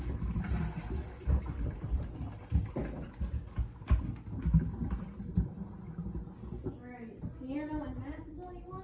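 Mead must thick with beeswax cappings pouring from a plastic bucket through a funnel into a glass carboy, with a few sharp taps of a stick working the funnel so the cappings don't clog it. A short stretch of voice comes near the end.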